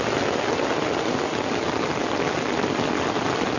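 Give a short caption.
Heavy rain falling steadily, drumming on an umbrella held overhead over a dense, even hiss of rain on the surrounding vegetation.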